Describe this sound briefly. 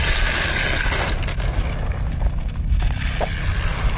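Small electric RC car running across loose gravel and dirt, its tyres crunching and scraping on the stones, over a steady low rumble.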